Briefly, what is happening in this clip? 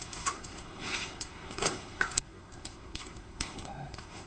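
Metal spatula scraping and knocking against a metal kadai as masala-coated crab pieces are stirred and fried.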